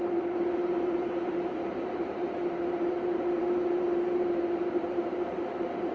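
Steady machinery hum in a large work hall, with one strong, even tone over a constant noisy drone that does not change.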